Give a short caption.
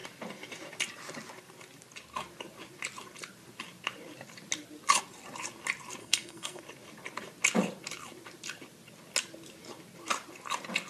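Close-miked chewing and biting of food: irregular crunchy bites and wet mouth clicks.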